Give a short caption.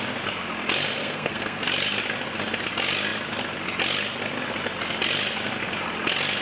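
The gasoline engine of a 1964 Minneapolis Moline M602 tractor running unevenly.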